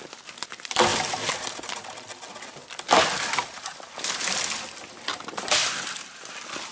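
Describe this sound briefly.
Dry dead wood being broken by hand for firewood: sharp snaps and cracks of branches.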